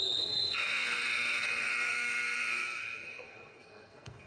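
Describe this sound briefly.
A referee's whistle blast.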